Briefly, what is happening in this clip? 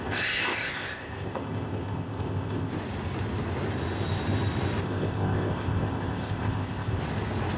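Freight train cars rolling past at close range: a steady rumble of steel wheels on rail, with clicks as the wheels pass over rail joints.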